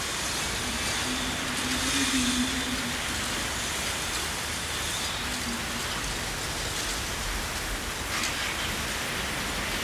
Brighton Marina, East Sussex, UK - Brighton Marina
light wind, fisherman working nearby. recorded on olympus ls11 with em272 clippy external mics.